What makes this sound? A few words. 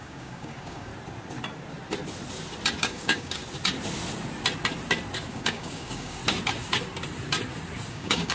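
wok spatula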